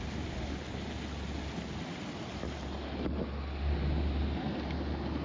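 Wind rumbling on the microphone over a steady rushing noise, with the low rumble dropping out briefly a couple of times.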